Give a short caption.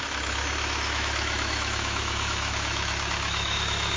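VW AAZ 1.9-litre four-cylinder turbo diesel idling steadily.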